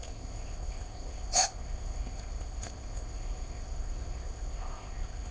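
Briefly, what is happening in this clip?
Steady low electrical hum under a quiet background, broken by a few faint taps and clicks.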